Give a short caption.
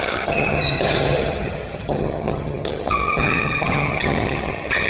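Table tennis rally: the plastic ball clicking back and forth off the bats and the table in quick succession, each hit ringing briefly in a large hall.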